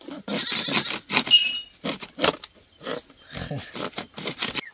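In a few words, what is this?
goats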